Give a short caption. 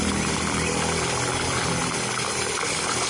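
Garden hose running water into a shallow plastic pot of muddy water.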